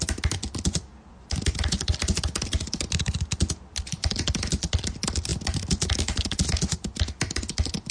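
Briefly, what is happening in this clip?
Typing on a computer keyboard.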